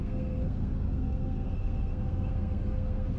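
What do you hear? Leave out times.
Heavy diesel equipment engine running steadily under load.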